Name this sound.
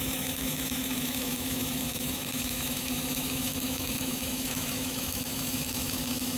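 welding arc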